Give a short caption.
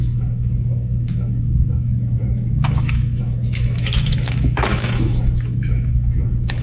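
Stainless Colt Cobra .38 Special revolver being handled.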